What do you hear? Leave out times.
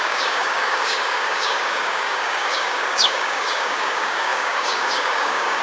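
Eurasian tree sparrows chirping.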